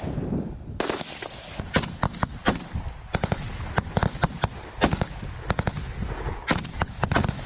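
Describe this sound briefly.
Rifle gunfire from several shooters.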